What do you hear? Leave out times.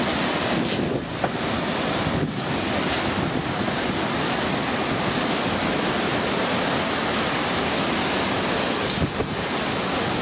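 Hurricane-force wind blowing through trees, a loud steady rush that buffets the microphone, with a few brief lulls.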